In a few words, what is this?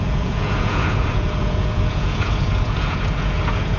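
excavator engine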